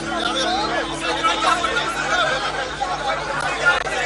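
Crowd chatter: many people talking at once with no single clear voice, over a low steady hum that fades about halfway through.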